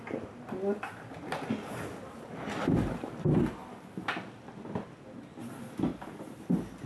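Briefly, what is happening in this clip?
Hard plastic clicking, knocking and rattling as the handle of an AEG CX7 cordless stick vacuum is worked against its main body.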